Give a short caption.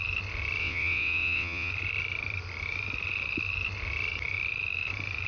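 Frogs and crickets calling at night: one call repeated steadily, each rising slightly in pitch, over a low steady rumble.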